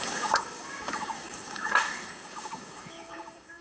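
Outdoor ambience with faint bird calls and a steady high insect drone, broken by a sharp click about half a second in and a smaller one near two seconds, fading out near the end.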